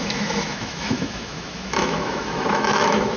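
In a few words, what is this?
marker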